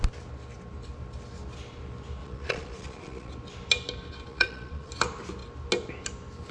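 A string of separate metallic clicks and clinks as a wrench works at the hydraulic pump's line fittings on an Oliver 1855 tractor. A few of them ring briefly, over a low steady hum.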